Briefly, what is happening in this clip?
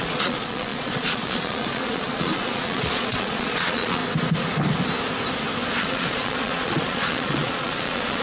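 Honeybees of a newly hived shook swarm buzzing at the hive, a steady hum with passing swells. Scattered clicks and knocks sound over it.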